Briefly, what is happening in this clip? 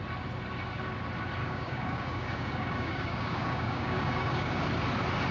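Freight train's diesel locomotives approaching and growing louder.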